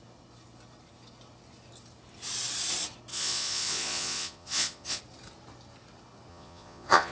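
Aerosol can of non-chlorinated brake parts cleaner spraying onto a brake rotor and hub: two hisses of about a second each, then two short puffs. Two sharp clinks near the end.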